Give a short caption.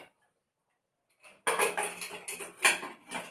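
Aluminium pressure cooker lid being put on and closed.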